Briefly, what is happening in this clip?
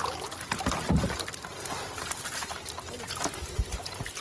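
Water dripping and trickling off a wet net full of lake weed as it is lifted and shaken out into a wooden boat, with the weed rustling.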